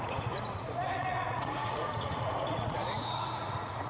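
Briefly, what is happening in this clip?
Indoor volleyball play in a large dome hall: indistinct voices of players, a volleyball being hit and bounced, and brief sneaker squeaks on the court. A steady low hum runs underneath.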